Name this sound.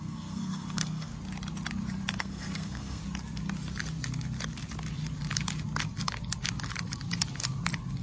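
ambient noise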